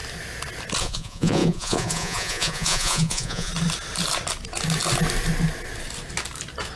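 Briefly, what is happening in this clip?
Foil wrapper of a Panini Prizm baseball card pack being torn open and crinkled by gloved hands: a long run of sharp, irregular crackles.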